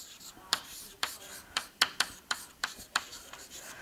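Handwriting: a run of sharp, irregular taps, about two or three a second, with faint scratching strokes between them.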